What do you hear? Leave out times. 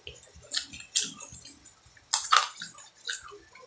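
Close-up mouth sounds of a person eating pork chop and rice.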